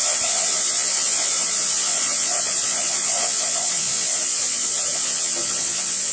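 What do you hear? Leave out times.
Food frying in hot oil in a pot: a loud, steady sizzle that eases off slowly.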